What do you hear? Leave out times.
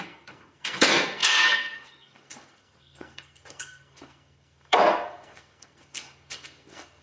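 Steel tractor three-point hitch parts and hand tools being handled: a run of clanks, clicks and knocks.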